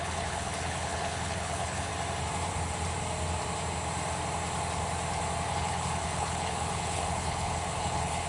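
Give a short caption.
Heavy eight-wheeled missile-launcher truck's engine idling steadily, a low hum with a steady higher whine over it.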